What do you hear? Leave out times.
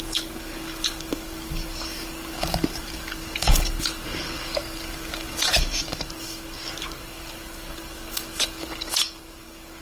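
Close-miked eating of cherry jubilee ice cream with a small plastic spoon: scattered sharp mouth clicks, smacks and spoon taps, over a steady electrical hum.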